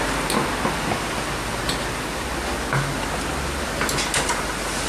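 Light, irregular metallic clicks of knitting-machine needles and a transfer tool as stitches are handled by hand on the needle bed, a few scattered ticks with a small cluster about four seconds in.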